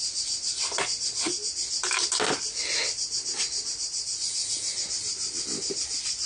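Insects chirring steadily and high-pitched, with a few sharp knocks and rubs from gloved hands handling a plastic chain-oil bottle on a board, the loudest about two seconds in.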